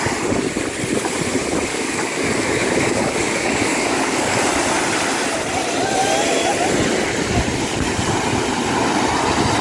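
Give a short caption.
Small waves breaking and surf washing up onto a sandy beach, with wind rumbling on the microphone.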